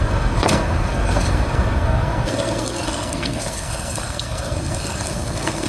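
Skateboard wheels rolling with a steady rumble, and one sharp clack of the board hitting the ground about half a second in; after about two and a half seconds the rolling is quieter and hissier.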